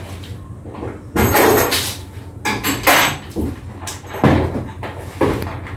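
A series of irregular knocks and clatters, about six, with the loudest around one and a half seconds in and near the middle, between them only low background noise.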